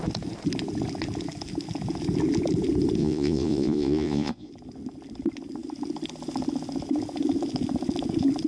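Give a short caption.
Muffled underwater rushing and bubbling picked up by a camera held under water on a reef, with many sharp clicks scattered through it. The sound drops away briefly a few times.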